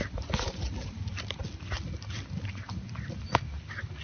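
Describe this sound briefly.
A kitten chewing and biting into a chunk of raw pangasius fish, giving irregular sharp clicks and crunches, over a low steady rumble.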